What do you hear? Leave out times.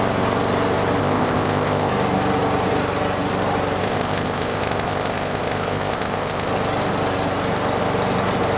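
Weed Eater push mower's small four-stroke engine running at a steady speed, warming up with fresh gas in the tank.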